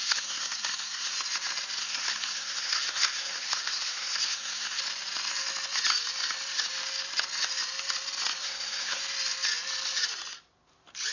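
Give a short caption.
Electric pepper grinder running, grinding black pepper.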